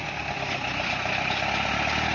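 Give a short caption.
Light truck's engine running under load on a muddy uphill track, getting gradually louder.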